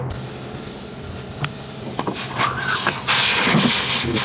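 A few light clicks of metal engine parts being handled, then a loud hiss lasting about a second near the end.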